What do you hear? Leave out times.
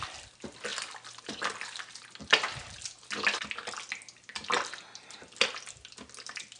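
A bare hand squishing and kneading raw chicken thighs through a thick, wet yogurt marinade in a bowl: irregular wet squelches and slaps, a few louder than the rest.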